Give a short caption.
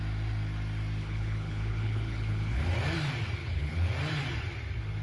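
Kawasaki Ninja 1000SX's 1043 cc inline-four running through its stock exhaust.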